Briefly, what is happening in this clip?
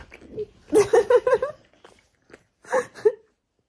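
A dog vocalising in a quick run of about five short, whiny, pitched moans.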